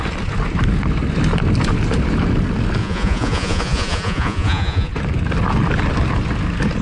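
Mountain bike riding over a rocky trail: a continuous low rumble of tyre and wind noise, with scattered clicks, knocks and rattles from the bike jolting over rock.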